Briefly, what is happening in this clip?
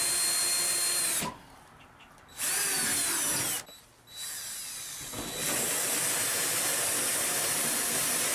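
DeWalt cordless drill boring through a garage door panel, running hard in several long stretches with a steady motor whine that sags in pitch under load.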